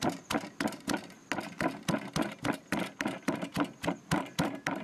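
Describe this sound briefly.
Pestle pounding chillies into a paste in a stone mortar.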